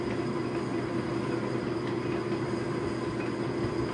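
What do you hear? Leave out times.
Logan metal lathe running steadily under power while a drill in the tailstock is hand-fed into the spinning workpiece.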